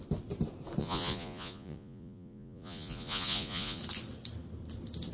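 Kitchen knife sawing through a dense RX protein bar on its wrapper, with scraping, crinkling and small taps of the blade against the paper and wrapper; it pauses briefly about two seconds in, then starts again.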